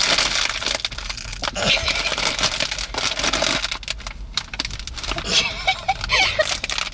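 Crinkly plastic snack bag crackling and rustling in uneven crackles as it is tugged, squeezed and pulled at in an effort to tear it open.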